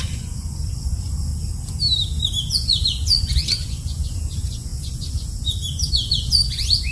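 Small birds chirping, with quick high calls in two clusters, about one and a half seconds in and again near the end, over a low steady rumble.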